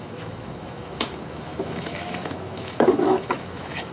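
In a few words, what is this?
cordless drill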